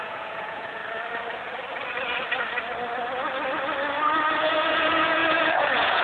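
Modified NQD Arrow Wind RC rigger boat with a 1700 kV brushless motor on 4S Li-po, running at speed out on the water. Its thin, high whine is faint at first and grows louder over the last few seconds as the boat comes closer.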